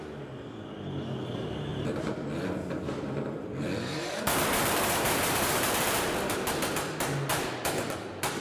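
Drift car's engine revving hard with rapid popping bangs from the exhaust. About halfway through, a loud rush of noise, the rear tyres spinning, takes over for a couple of seconds before the popping returns.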